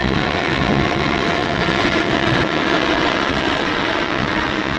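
A steady engine drone, holding an even level throughout.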